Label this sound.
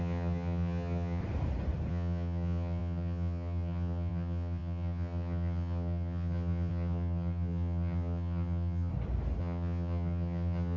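train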